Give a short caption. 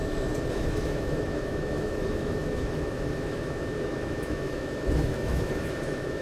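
Inside an HTM GTL8 articulated tram on the move.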